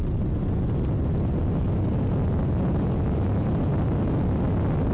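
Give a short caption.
Cabin noise of a Boeing 767 airliner on its landing rollout.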